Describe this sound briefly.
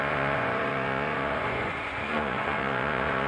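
Electric hammer drill boring into a plastered masonry wall: a loud, steady motor whine with a hammering rattle.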